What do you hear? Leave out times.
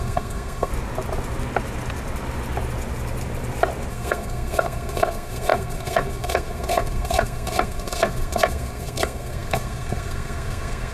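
Knife slicing an onion thin on a cutting board.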